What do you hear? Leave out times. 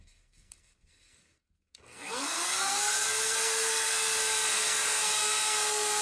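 Bosch router fitted with a bearing-guided rabbeting bit.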